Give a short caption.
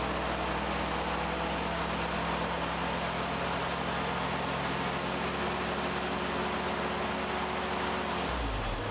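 Military jeep's freshly rebuilt engine idling on its first run after a top-end rebuild with new valves.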